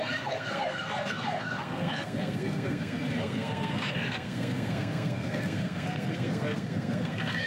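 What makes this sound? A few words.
siren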